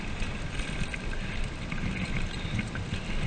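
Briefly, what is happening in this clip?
Wind buffeting the camera microphone on a downhill mountain-bike ride, with a fluttering low rumble and a steady hiss of the bike rolling over the road.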